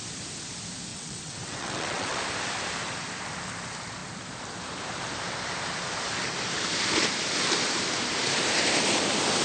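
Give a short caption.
Ocean surf: small waves breaking and washing up a sandy beach.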